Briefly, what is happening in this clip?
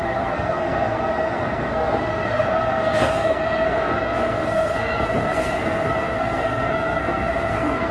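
JR East E233 series electric commuter train running at speed, heard from inside the car. There is a steady hum and rumble with a held whine at several even pitches, and occasional faint clicks.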